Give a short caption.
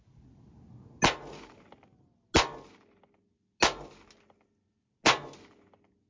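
Gunshots: two shots.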